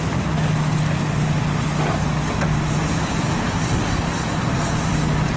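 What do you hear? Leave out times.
Hitachi tracked excavator's diesel engine running steadily while it works demolition rubble, with occasional knocks of concrete being handled by its grab.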